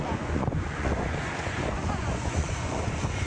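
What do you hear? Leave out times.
Wind buffeting the microphone: a loud, ragged rumbling rush throughout.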